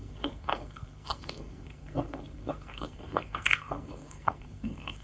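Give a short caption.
Close-miked chewing and mouth sounds of a person eating rice, chicken fillet and sautéed mushrooms by hand, with irregular sharp clicks and smacks.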